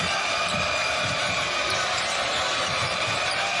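A basketball being dribbled on a hardwood court, a few bounces a second, over steady arena crowd noise.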